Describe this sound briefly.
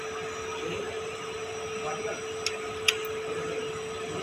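Compressed air flowing through a sampling hose and glass tube flowmeter, heard as a steady hum over a hiss.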